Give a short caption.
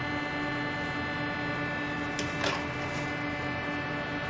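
Steady mechanical hum of kitchen equipment running, several fixed tones at an even level.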